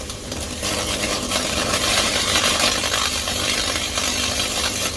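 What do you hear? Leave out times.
High-voltage fractal-burning probes arcing through wet cedar: a steady electric buzz with crackling and sizzling as the current burns its way across the wood.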